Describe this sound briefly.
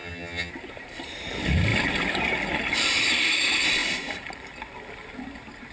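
A scuba diver breathing through a regulator underwater.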